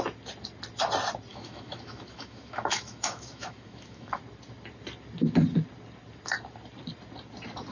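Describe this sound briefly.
Close-miked wet chewing and lip-smacking of someone eating spicy braised pork leg curry and rice by hand: irregular sticky smacks and clicks through the whole stretch.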